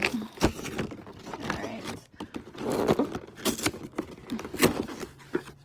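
Packaging of a Pokémon card collection box being torn open and crumpled by hand: irregular rips, crackles and scrapes.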